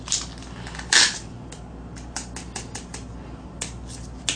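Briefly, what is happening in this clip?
Plastic and cardboard takeout packaging being handled on a desk: sharp snaps and crinkles as a small plastic sauce cup is opened and the chicken box is handled.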